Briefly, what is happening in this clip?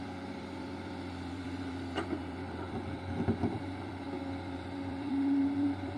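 Tata Hitachi excavator's diesel engine running steadily through a dig-and-load cycle into a tipper truck.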